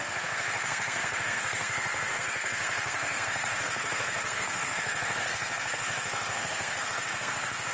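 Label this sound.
chainsaw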